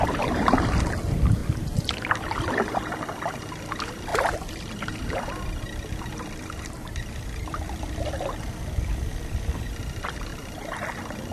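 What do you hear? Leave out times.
Kayak paddle strokes in lake water.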